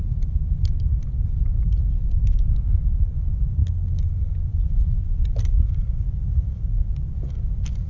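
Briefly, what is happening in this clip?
Steady low wind rumble on a helmet-mounted microphone, with scattered light metallic clinks of carabiners, pulleys and other climbing hardware being handled.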